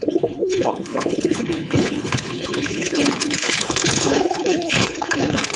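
Domestic pigeons cooing repeatedly in a wooden nest box, with quick rustles and knocks of wings and feet as the birds shift and scuffle.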